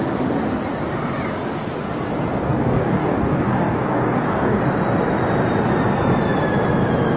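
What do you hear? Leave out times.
Atlanta Streetcar light-rail vehicle running along street track, a steady rumble of wheels and motors.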